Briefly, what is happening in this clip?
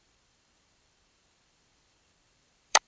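Four sharp computer mouse clicks.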